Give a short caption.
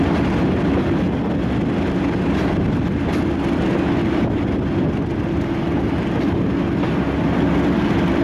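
Class 37 diesel locomotive's English Electric V12 engine working steadily under power, heard close up from an open carriage window over the running noise of the train on the track.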